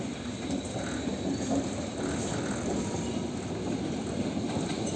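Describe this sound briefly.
Netaji Express passenger train running on the track.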